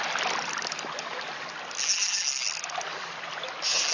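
Shimano Stella spinning reel working against a hooked grouper: a run of fine rapid clicks in the first second, then two short, loud, high-pitched buzzing bursts, about two seconds in and again near the end. Behind them, small waves wash over the shore rocks.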